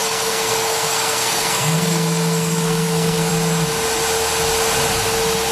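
Compact router spindle on a homemade CNC router running through a cut, with a shop vacuum drawing dust from the cut: a loud steady noise with a steady tone. A lower hum comes in about one and a half seconds in and stops about two seconds later.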